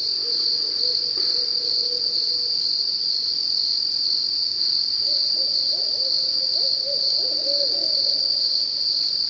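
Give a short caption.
Night swamp ambience.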